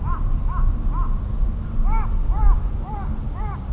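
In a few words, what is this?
bird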